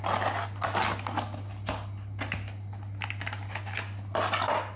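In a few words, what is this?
plastic bag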